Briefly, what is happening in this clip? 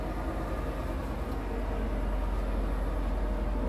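Scania R tractor unit's diesel engine idling with a steady low rumble.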